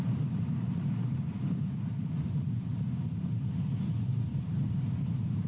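Wind rumbling on an outdoor nest-camera microphone: a steady low rumble that rises and falls in strength.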